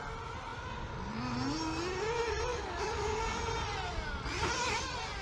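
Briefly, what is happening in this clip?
Nitro RC car engine running on a track, its high-pitched whine rising and falling over and over as the throttle is worked through turns and straights.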